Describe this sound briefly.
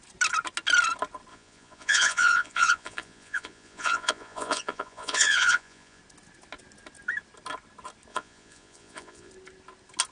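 A knife cutting through watermelon on a plastic cutting board: crisp crunching and squeaky scraping of the blade through the rind and flesh, with light taps and a few dull knocks on the board.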